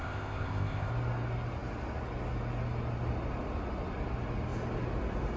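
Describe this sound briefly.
R179 subway train slowing to a stop at a station platform, with a steady low motor hum and a thin high whine that fades as it comes to rest.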